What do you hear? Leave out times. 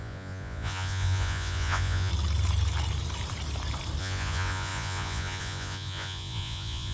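Birds chirping faintly.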